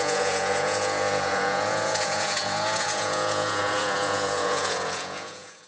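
Backpack brush cutter's small petrol engine running at high throttle, a steady engine note that wavers slightly in pitch, fading out near the end.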